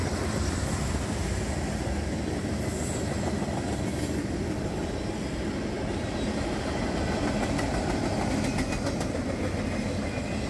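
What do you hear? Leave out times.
A Canadian National freight train's autorack and tank cars rolling past close by on steel wheels, a steady noise of the passing train.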